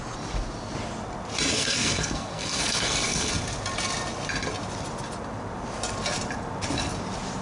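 Crispy oven-baked potato chips tipped and scraped out of an oven pan onto a china platter: a loud rush of scraping and clattering about one and a half seconds in, a second burst a second later, then scattered light clicks as the last chips drop.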